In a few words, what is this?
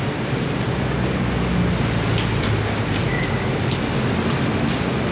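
wind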